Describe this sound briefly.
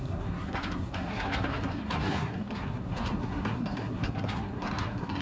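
Small Motor Rail Simplex narrow-gauge locomotive's 48 hp diesel engine running steadily with a fast even beat.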